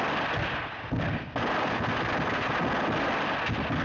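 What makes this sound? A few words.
machine gun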